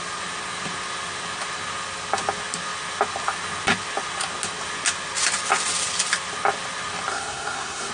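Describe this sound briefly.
Plastic pry tool worked around the edge of an HTC One M9's one-piece front cover, making scattered light clicks at irregular intervals as the cover's clips are pushed in and lifted.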